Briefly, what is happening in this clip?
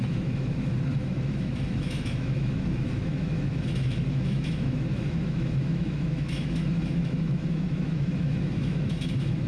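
Diesel engine of an ALn 668 railcar running steadily under way, heard from inside the passenger cabin, with the rumble of the wheels on the rails and scattered clicks and clatter from the track.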